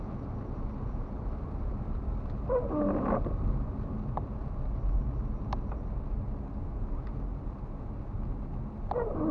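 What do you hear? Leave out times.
Car cabin on a wet road: steady engine and tyre rumble.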